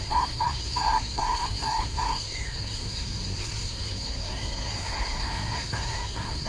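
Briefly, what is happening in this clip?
Red junglefowl clucking.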